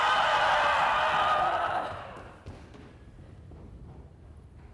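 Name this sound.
battle cry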